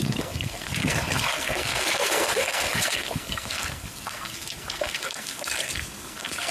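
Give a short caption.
Shallow muddy water sloshing and splashing as people wade and scoop with woven baskets.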